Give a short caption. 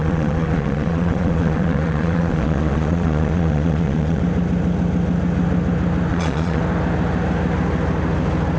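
M62 diesel locomotive's two-stroke V12 diesel engine (Kolomna 14D40) idling with a steady, deep, even rumble.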